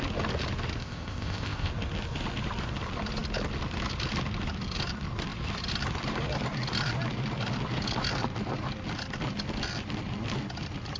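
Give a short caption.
Wind buffeting the camera microphone and tyres rumbling over grassy dirt as an electric mountain bike rides off-road, with frequent knocks and rattles from the bumps.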